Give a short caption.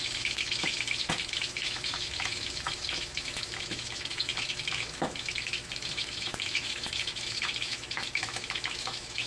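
Fish frying in hot oil in a wok.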